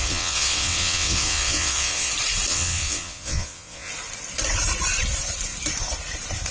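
Chopped garlic, onion and tomato sizzling in hot oil in a pan as they are stirred, with occasional knocks and scrapes of the stirring utensil against the pan. The sizzle drops about three and a half seconds in and picks up again about a second later.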